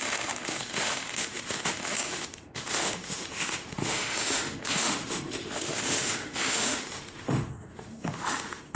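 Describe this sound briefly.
Plastic courier mailer bag being crinkled and pulled open by hand, a continuous crackling rustle in uneven bursts.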